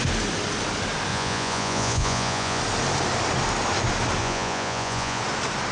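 Road traffic driving across a railroad grade crossing: engines and tyre noise. Three short thumps about two seconds apart are heard as vehicles bump over the rails.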